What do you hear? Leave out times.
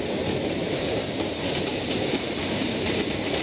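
Lake State Railway freight train's diesel locomotive air horn sounding a series of blasts for the road crossing, the first long.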